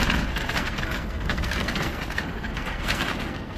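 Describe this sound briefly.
Wire shopping cart being pushed, its wheels rolling and the metal basket clattering in a continuous rattle with a low rumble.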